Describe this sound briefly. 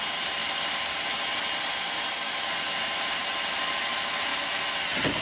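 Milwaukee 12-volt compact cordless drill running at speed, drilling the tap-size hole through aluminium boat sheet.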